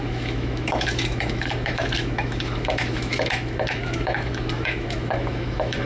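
A wooden spoon knocking and scraping against a glass measuring cup as frozen corn is scraped out into a pot of broth: a run of irregular sharp clinks and taps.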